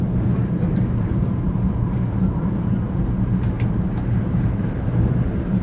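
Vienna U-Bahn metro train running at speed, heard from inside the carriage: a steady, loud low rumble from the wheels and motors, with a few faint clicks.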